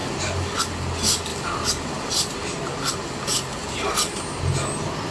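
Hand-held vegetable peeler scraping the skin off a potato in quick repeated strokes, about two short rasps a second.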